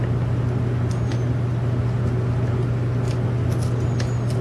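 A steady low hum, with a few faint, light clicks scattered through it as a hook pick works the pins of a Sargent pin-tumbler cylinder under tension.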